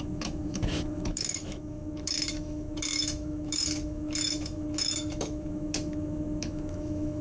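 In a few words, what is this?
ratchet wrench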